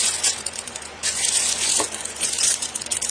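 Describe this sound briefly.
Crinkling and rustling of packaging in irregular bursts, with small clicks, as a piece of jewelry is unwrapped by hand.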